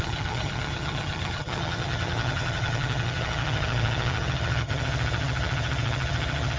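Small inboard marine engine running close up in its compartment with a steady knocking rhythm. It gets louder a little under two seconds in as it is given more throttle, and stays at that higher level.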